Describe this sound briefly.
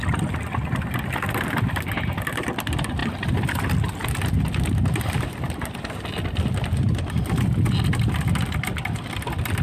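Low rumble of wind buffeting the microphone and sea water moving against a small wooden boat's hull, rising and falling unevenly.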